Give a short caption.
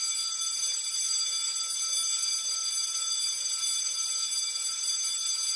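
An automatic school bell system playing a recorded ringing school bell through its speaker, in one continuous ring at a steady level.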